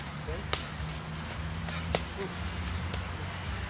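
Boxing gloves striking leather focus mitts: three sharp slaps, about a second in, about two seconds in and near the end, over a steady low rumble.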